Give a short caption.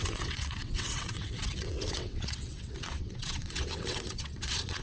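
Hands rummaging through a woven bamboo basket: faint, irregular rustling and crackling of the cane and its contents.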